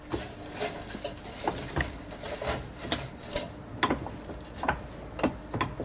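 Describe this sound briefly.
Dry brushwood twigs rustling and crackling while a broom bundle is handled and bound.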